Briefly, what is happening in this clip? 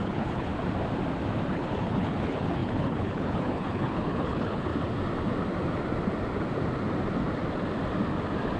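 Steady, even rush of a river flowing over rocks at a waterfall.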